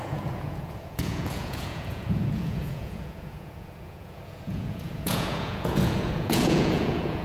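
Bare feet thudding on a wooden gym floor: a few scattered steps, then quicker heavier thuds of a run-up and landing for a side aerial, the loudest thud near the end.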